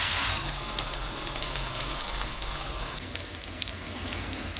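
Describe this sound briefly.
Lotus-root fritter batter frying in oil in a nonstick pan: a steady sizzle with small pops.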